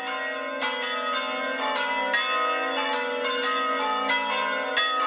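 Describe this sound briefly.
Church bells ringing: several bells struck in quick, uneven succession, their tones overlapping and ringing on between strikes.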